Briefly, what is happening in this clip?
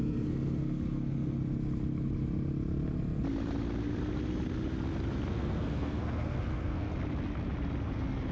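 A 2020 Yamaha MT-03's 321cc twin-cylinder engine running under way, its note rising and falling as the bike accelerates, eases off and shifts. The sound changes abruptly several times where the footage cuts between camera mounts.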